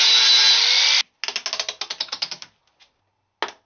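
Angle grinder cutting through the sheet-steel body of a car door, a loud steady grinding with a ringing whine, which cuts off about a second in. A rapid rattle of about ten strokes a second follows for just over a second, and a single sharp knock comes near the end.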